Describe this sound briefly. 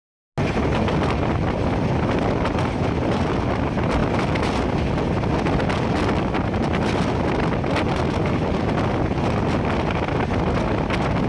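Loud, steady wind buffeting the microphone on a moving train, over the train's running rumble.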